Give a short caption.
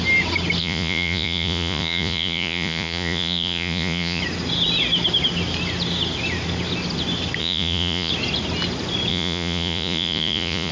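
Wild birds chirping and calling in a busy chorus of short, high, quick notes.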